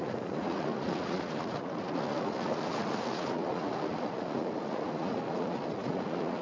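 Steady rushing wind buffeting the microphone, with no clear engine note.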